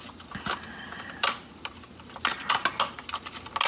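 Plastic clips of a Microsoft Surface Precision Mouse's shell clicking as the top cover is pressed back onto the base by hand: a scatter of sharp clicks, then one loud snap near the end as the cover clips into place.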